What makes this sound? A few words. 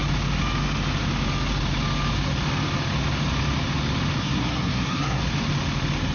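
reversing alarm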